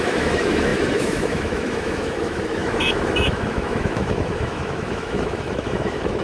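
Moving trucks on a highway heard from a truck's open cab window: steady rushing road and wind noise with engine sound. Two short high beeps sound about three seconds in.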